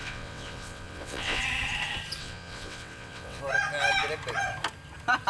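A rooster crowing twice, once about one and a half seconds in and again, louder, about three and a half seconds in. Two sharp clicks come near the end.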